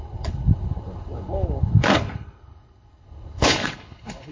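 Two shotgun shots about a second and a half apart, with a brief shout just before the first.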